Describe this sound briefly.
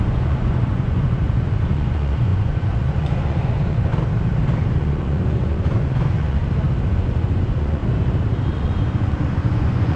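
Suzuki Raider 150 Fi motorcycle under way, its single-cylinder four-stroke engine running at a steady pace.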